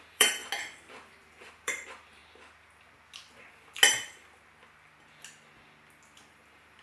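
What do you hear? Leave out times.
Metal spoon clinking and scraping against a salad bowl as salad is scooped out.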